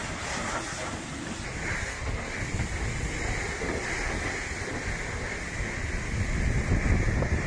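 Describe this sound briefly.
High-pressure washer jet spraying water onto a truck's steel cargo body, a steady loud hiss and splash of water on metal.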